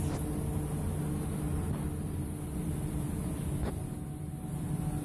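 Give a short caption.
Centrifugal dust-extractor fan running steadily: a constant low hum over a rush of air through the galvanized ducting and cyclone.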